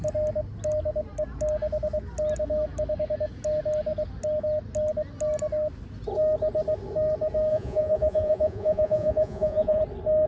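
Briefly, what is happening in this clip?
Morse code (CW) on an amateur radio transceiver: a single steady-pitched beep keyed on and off in dots and dashes.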